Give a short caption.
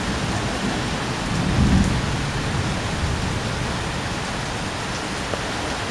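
Rainstorm: a steady hiss of heavy rain.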